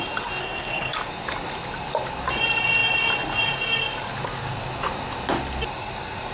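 A bare hand squelching through beef pieces in masala and water inside a pressure cooker pot, with scattered sharp small clicks.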